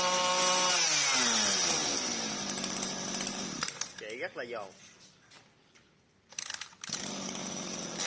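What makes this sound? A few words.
brush cutter engine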